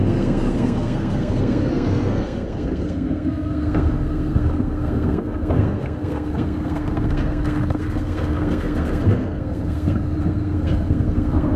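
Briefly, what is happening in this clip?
Moving-hopper plastic shredder with a 37 kW motor running while it shreds PP woven bags and raffia: a loud, continuous machine noise with a steady hum, and occasional brief ticks.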